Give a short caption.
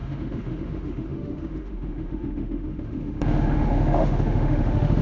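Ducati Multistrada motorcycle engine running at low speed with a steady low rumble.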